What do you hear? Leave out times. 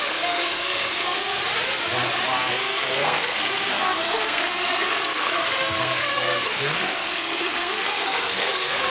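Several 1/8-scale nitro RC truggies racing together. Their small two-stroke glow-fuel engines rev up and down in overlapping whines that rise and fall without a break.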